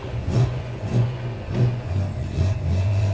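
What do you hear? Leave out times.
Thai tuk-tuk's engine running and being revved.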